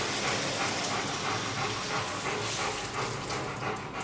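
Hand-held shower head spraying water over a Rottweiler's coat in a stainless-steel grooming tub, a steady hiss.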